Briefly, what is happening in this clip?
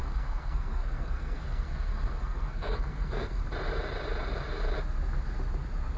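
Car driving along a rutted, potholed dirt road, heard from inside the cabin: a steady low rumble of road and engine.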